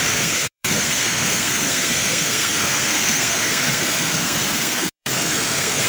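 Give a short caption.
Box-type corn sheller running, a steady dense rushing noise of the machine with shelled kernels pouring through it. The sound cuts out for an instant dozens of times.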